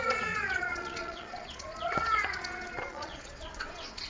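Baby macaques crying: a drawn-out, wavering high call lasting about a second at the start, and a second shorter one about two seconds in.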